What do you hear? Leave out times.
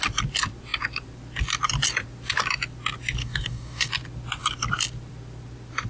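Typing on a computer keyboard: irregular runs of quick keystrokes with short pauses between them.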